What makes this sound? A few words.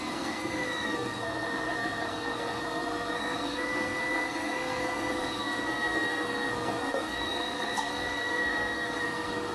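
meat grinder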